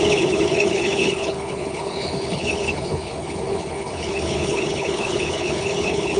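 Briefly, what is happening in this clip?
10-inch Atlas metal lathe running, turning down the head of a steel carriage bolt held in its three-jaw chuck, with a high warbling squeal that comes and goes.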